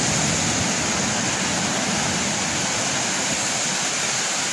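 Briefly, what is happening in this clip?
Surf from strong waves breaking on the shore: a steady, even rushing noise.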